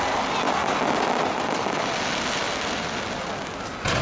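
Aerial firework shells: a dense crackling from bursting stars that fades over the first two seconds, then a single sharp boom from another shell near the end.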